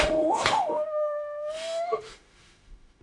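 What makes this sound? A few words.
woman crying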